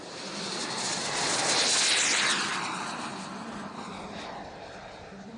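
Radio-controlled model jet's turbine passing close and fast: a loud hissing whine swells to a peak about two seconds in, then drops in pitch and fades as the model goes by.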